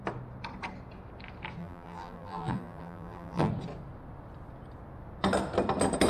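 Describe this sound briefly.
Metal woodworking clamps being handled on a wooden aircraft frame.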